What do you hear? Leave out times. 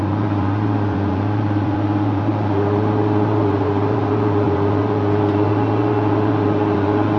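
Beaver 620 four-sided planer's cutter-head motors humming steadily as they are switched on one after another.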